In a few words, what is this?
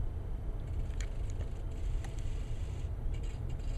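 servo motor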